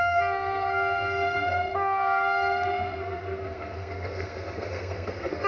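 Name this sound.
train horn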